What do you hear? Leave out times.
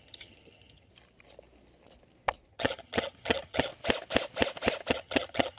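Airsoft gunfire: a single shot.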